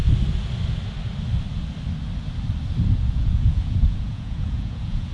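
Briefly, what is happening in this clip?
Wind buffeting the microphone.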